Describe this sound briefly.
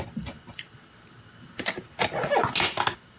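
Plastic food tubs and a plastic personal-blender cup handled on a countertop as fruit chunks are tipped into the cup.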